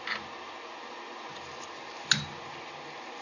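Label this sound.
pliers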